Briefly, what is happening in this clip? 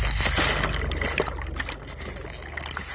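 Air bubbles fizzing and crackling underwater, with a deep rumble fading away under them.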